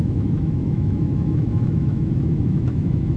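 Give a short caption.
Steady low rumble of a jet airliner's engines and airflow heard inside the passenger cabin in flight.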